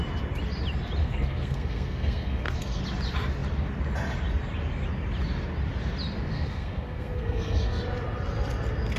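Outdoor ambience: a steady low rumble with faint, scattered bird chirps and a few small clicks.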